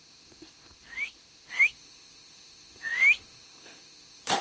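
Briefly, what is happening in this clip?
A compound bow shot.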